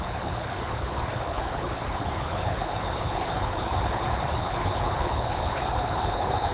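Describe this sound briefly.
Insects trilling steadily, a high, even chirring with a faint regular pulse, over a low steady rumble of outdoor background noise.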